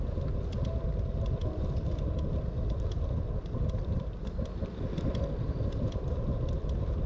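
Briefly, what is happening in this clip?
Bicycle riding on an asphalt path heard from a camera on the moving bike: a steady low rumble of tyres and air rushing past, with frequent small rattles and clicks from the bike.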